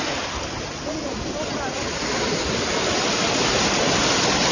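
Sea waves breaking and washing over a rocky shore, a steady rush that swells to its loudest near the end, with wind buffeting the microphone.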